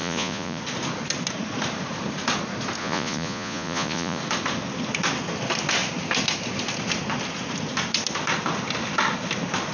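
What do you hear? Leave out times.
Heavy hailstorm: hailstones pelting hard surfaces in a dense, irregular clatter of impacts over a steady rushing sound.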